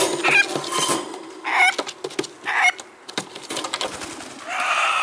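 Bantam hens calling: short clucking calls about a second apart, then a longer call near the end, mixed with sharp clicks and rattles.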